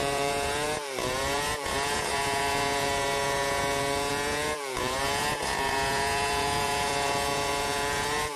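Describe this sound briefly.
Two-stroke chainsaw at high revs ripping lengthwise through a wooden slab.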